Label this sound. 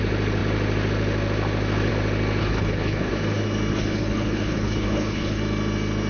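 boat engine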